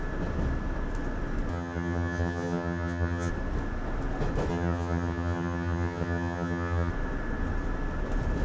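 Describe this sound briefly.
Running noise of a JR Central 117 series electric train heard from inside the cab at speed.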